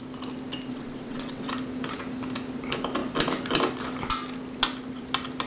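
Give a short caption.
Hand screwdriver driving a long mounting screw through a ceiling fan's metal support bracket: scattered small metallic clicks and scrapes as the screw turns and the bracket shifts, over a steady low hum.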